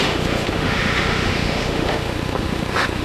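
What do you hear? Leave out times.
Electric RC monster truck (Traxxas E-Maxx) driving on a dirt track some way off: several short bursts of motor and drivetrain noise as it accelerates.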